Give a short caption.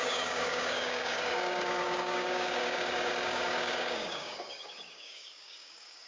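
John Deere 333G skid steer's diesel engine running steadily.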